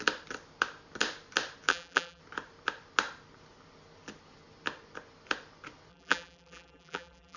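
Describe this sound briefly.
Small knife chopping garlic cloves on a plastic cutting board.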